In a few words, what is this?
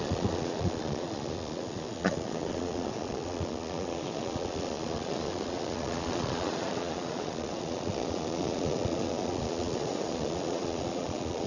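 ocean waves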